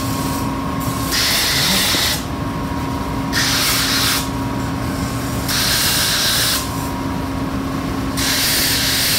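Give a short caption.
Kitchen knife blade pressed again and again against a motor-driven grinding wheel.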